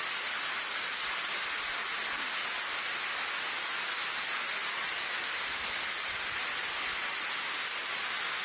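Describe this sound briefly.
Heavy rain pouring onto flat rooftops, a steady, even hiss.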